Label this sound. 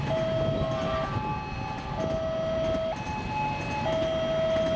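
level-crossing alarm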